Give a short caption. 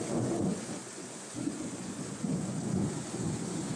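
Heavy tropical rain pouring steadily, a dense hiss throughout.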